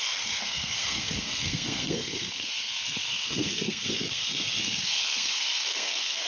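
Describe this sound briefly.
Bacon-wrapped sausages sizzling in a hot cast-iron frying pan, with a few clicks of a spoon against the pan as they are rolled over.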